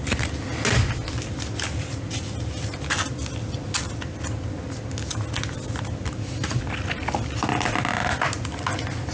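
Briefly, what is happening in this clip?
Mostly near silence, broken by a few light knocks and handling sounds as a cardboard hobby box of trading cards is moved and set down.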